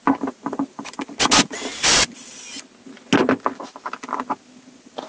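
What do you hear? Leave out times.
Handling noises from a small wooden bending jig being worked by hand.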